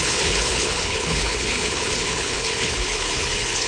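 Lamb pieces and onions frying in oil in a pot: a steady sizzling hiss, with a short click near the end.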